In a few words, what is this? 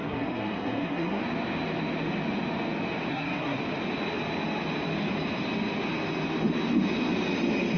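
tram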